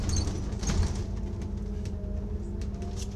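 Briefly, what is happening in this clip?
Bus engine and drivetrain heard from inside the bus.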